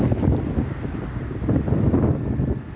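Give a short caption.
Road traffic and engine noise heard from a moving vehicle, with wind buffeting the microphone.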